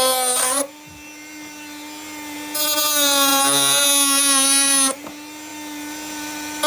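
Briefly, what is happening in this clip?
Flexible-shaft rotary tool with a small cutting wheel running with a steady whine, with a loud rasping grind each time the wheel is pushed into the edge of a vacuum-formed plastic part.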